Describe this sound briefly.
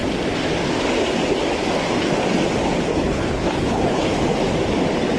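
Steady rushing of shallow, fast river water flowing over a concrete causeway while a bicycle rides through it, its tyres swishing and splashing in the water.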